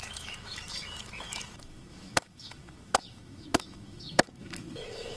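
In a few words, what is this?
knife chopping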